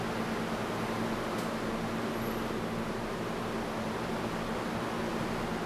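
An R32 subway train standing at the platform, its air-conditioning and onboard equipment giving a steady low hum under a rush of noise.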